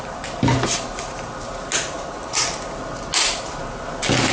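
ECG electrode pads being snapped onto the press-stud connectors of the ECG lead cable: about four short, sharp clicks a second or so apart, with some handling rustle near the end.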